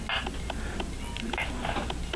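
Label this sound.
clicks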